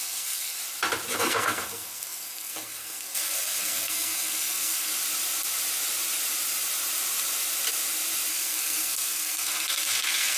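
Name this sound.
frying food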